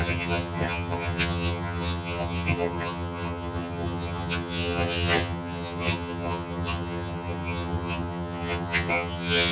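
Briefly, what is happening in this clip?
Close-up chewing and biting of chewy tteokbokki rice cakes and glass noodles, with scattered wet mouth clicks and a few sharp clicks. A steady low hum runs underneath.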